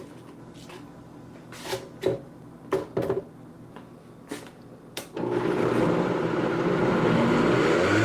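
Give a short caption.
Water poured into a Vitamix blender jar.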